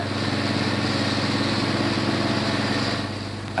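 A motor vehicle engine running steadily, easing off shortly before the end.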